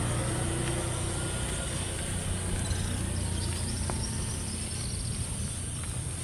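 A vehicle engine's low rumble, slowly fading, with a steady high insect drone above it and a few faint chirps in the middle.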